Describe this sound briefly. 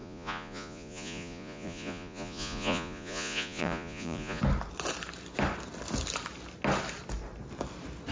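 Pink slime being dug into, pulled and stretched out of its plastic tub by hand, giving irregular small crackles and pops, with a few louder pops.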